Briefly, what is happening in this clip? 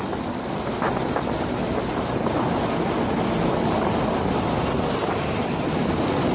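Small go-kart engine running steadily while driving along a street, with wind buffeting the microphone and tyre and road noise.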